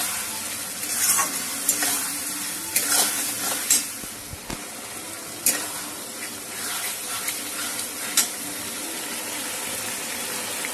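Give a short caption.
Onions and capsicum sizzling in sauce in a metal wok as they are stirred.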